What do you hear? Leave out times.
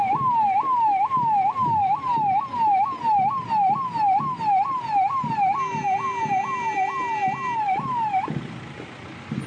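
Police vehicle sirens.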